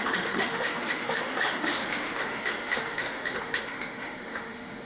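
Hands clapping at a quick, even beat over crowd noise, fading out about four seconds in.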